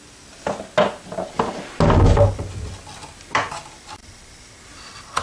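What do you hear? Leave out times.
A small slatted wooden crate being handled on a wooden floor.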